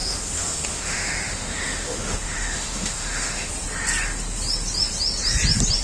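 Birds calling in the background: a repeated series of calls about twice a second, joined for the last two seconds by a quick run of short, high, rising chirps.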